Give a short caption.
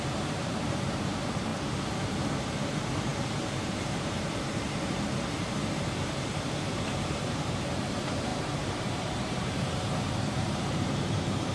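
Steady airliner cabin noise in flight: an even, low rush of engine and airflow noise that does not change.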